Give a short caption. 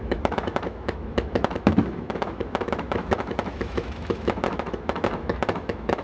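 Fireworks display.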